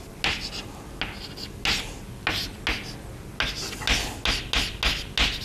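Chalk tapping and scratching on a blackboard as symbols are written: a string of sharp taps, a few spaced out at first, then coming quicker in the second half.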